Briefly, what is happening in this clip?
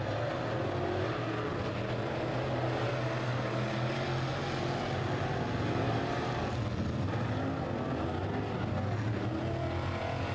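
Several dirt-track race cars with GM 602 crate small-block V8 engines running hot laps together, a steady unbroken engine drone from the pack circling the oval.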